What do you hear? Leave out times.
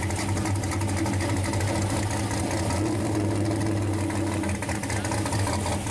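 First-generation Chevrolet Camaro SS V8 idling steadily.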